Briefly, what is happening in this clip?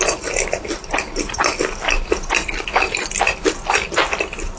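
Close-miked eating sounds.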